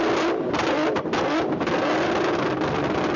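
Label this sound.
car exhaust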